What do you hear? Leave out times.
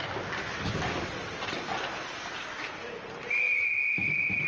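Ice hockey referee's whistle.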